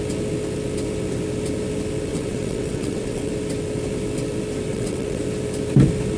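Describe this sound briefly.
Hydraulic excavator's diesel engine idling steadily.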